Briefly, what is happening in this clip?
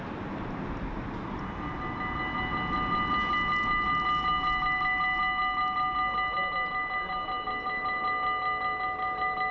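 Cars driving past over a level crossing.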